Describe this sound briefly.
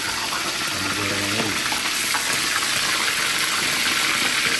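Water running steadily from a tap.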